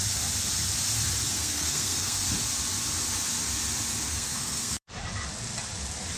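Long sausages and burger patties sizzling on a hot flat-top griddle: a steady hiss over a low rumble, breaking off for an instant about four and a half seconds in.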